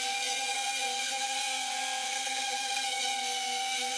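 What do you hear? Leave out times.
FPV quadcopter's motors and propellers whining at a steady pitch, heard from the drone's own onboard camera microphone.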